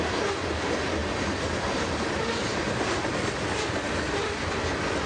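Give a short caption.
Coal train hopper cars rolling past steadily: a continuous rumble of steel wheels on rail with clickety-clack over the rail joints.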